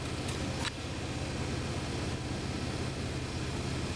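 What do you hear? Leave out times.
A steady, low engine rumble, a diesel or car engine running at a constant idle-like pace with no change in pitch.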